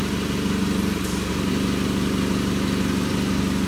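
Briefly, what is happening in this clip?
Forklift engine running steadily under the work.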